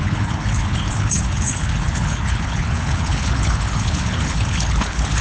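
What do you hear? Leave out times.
Small garden pond waterfall: water spilling from a spout into the pond, trickling steadily.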